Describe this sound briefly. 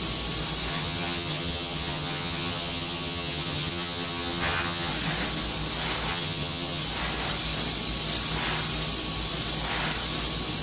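Iwata HP-CS airbrush hissing steadily as it sprays light layers of paint against a stencil edge.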